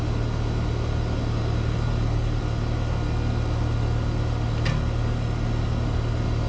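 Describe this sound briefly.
Outdoor air-conditioning condenser running: a steady compressor and fan hum at one even pitch, with scattered light clicks from handling the wiring in the open electrical panel.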